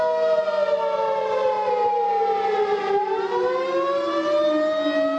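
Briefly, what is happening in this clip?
Federal Signal 2001-130 rotating electromechanical siren sounding the Attack signal.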